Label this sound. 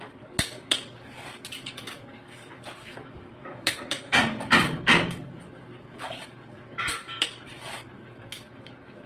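torque wrench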